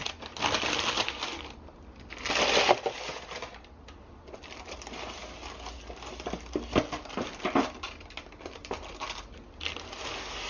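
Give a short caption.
Baking paper crinkling and rustling in irregular bursts as it is peeled off a large baked sandwich loaf, with small clicks of handling.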